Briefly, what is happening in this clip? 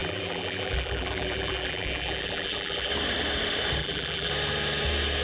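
Electric hand mixer running steadily at a constant whine, its twin metal beaters whisking fresh cream and sugar in a glass bowl to dissolve the sugar.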